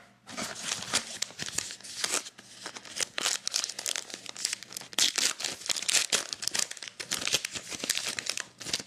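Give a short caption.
Trading-card pack wrapper being torn open and crinkled.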